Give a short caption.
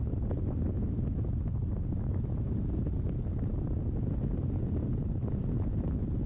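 Steady rush of airflow buffeting the microphone of a hang glider in flight, heaviest in the low end.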